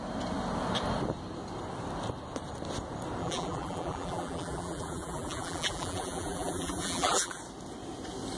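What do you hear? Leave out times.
Fire engine running steadily while it pumps water into charged fire hose. Scattered short knocks are heard over it.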